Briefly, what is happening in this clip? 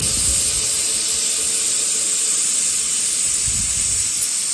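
Compressed air hissing steadily out of an air hose line as it is drained with the compressor's outlet valve shut; the hiss eases slowly as the line pressure drops.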